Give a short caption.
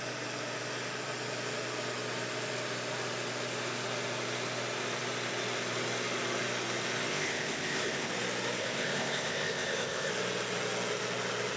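Farm tractor engine running close by at a steady, even speed, with no revving.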